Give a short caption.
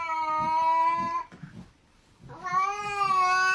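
A cat yowling at another cat, making two long drawn-out yowls of fairly steady pitch.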